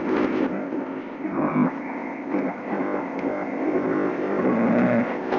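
Husqvarna dirt bike engine revving hard under way, its pitch climbing and dropping several times as the rider works through the gears, with wind noise over the helmet camera.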